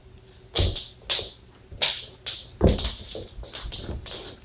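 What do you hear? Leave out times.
Kitten scuffling with a bra on a hard wooden floor: a run of sharp knocks and scrapes, about seven in all.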